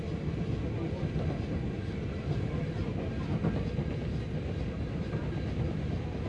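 Mount Washington Cog Railway train climbing the rack track: a steady rumble with a running clatter.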